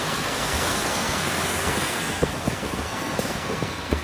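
Urban street traffic noise: a steady hiss and low rumble of road traffic, with a few short low knocks in the second half.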